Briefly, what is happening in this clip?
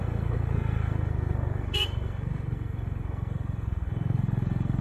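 Honda H'ness CB350's air-cooled single-cylinder engine and exhaust running on the move, its pitch shifting several times with the throttle.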